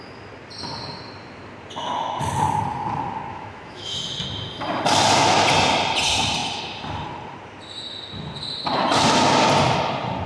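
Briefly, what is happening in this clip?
Racquetball rally.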